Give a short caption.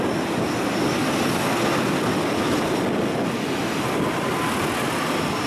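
Passenger train running into the platform close by: a rising rumble of the carriages.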